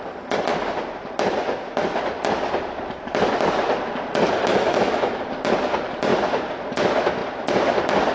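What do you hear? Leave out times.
Aerial fireworks display.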